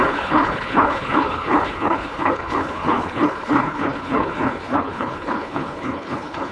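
Steam locomotive exhaust chuffing in a steady rhythm of about three beats a second, easing slightly in the last couple of seconds. It is the sound of a small tank engine moving off at low speed.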